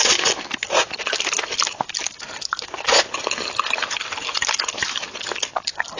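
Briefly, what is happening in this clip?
Close-miked ASMR eating of cheesy chili-loaded fries: a fast, steady run of wet, squishy chewing and mouth sounds, played at double speed, with the fork clinking now and then.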